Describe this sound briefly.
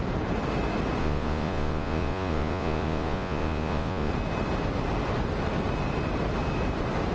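Skywalker FPV model plane in flight, heard from its onboard camera: loud steady wind rush over the microphone, with the electric pusher motor and propeller giving a faint steady high whine underneath.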